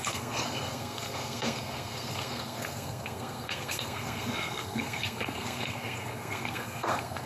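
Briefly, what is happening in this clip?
Close-up chewing and mouth sounds of someone eating rice and cabbage, with a few sharp clicks of a plastic fork against a ceramic plate. A steady low hum runs underneath.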